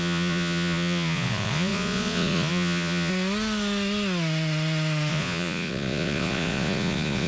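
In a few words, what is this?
chainsaw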